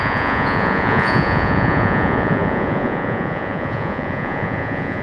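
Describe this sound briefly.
Handball rally in an enclosed four-wall court.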